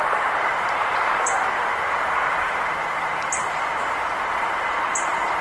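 Steady rush of fast-flowing river water, with a bird giving three short, high chirps about two seconds apart.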